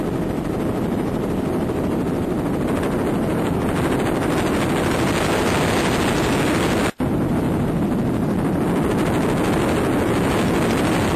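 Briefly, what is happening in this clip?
Helicopter in flight, heard from on board: a loud, steady rush of engine, rotor and wind noise.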